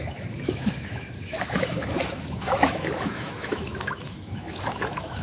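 Shallow water trickling and sloshing, with irregular small splashes, as people wade and grope by hand for fish.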